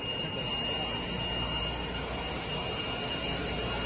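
Steady rushing noise of churning water in large aerated tanks, with a thin steady high whine over it.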